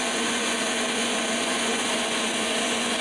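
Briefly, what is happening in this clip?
Steady whine of a Tornado GR1's RB199 turbofan engines heard inside the cockpit, with several fixed tones.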